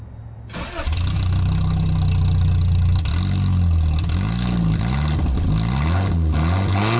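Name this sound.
van engine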